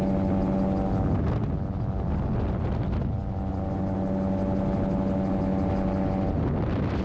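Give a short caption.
Gyroplane's engine running at a steady speed under heavy wind rush.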